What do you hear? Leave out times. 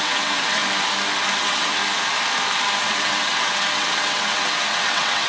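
Countertop blender running steadily, its motor blending a milky iced drink with ice cubes.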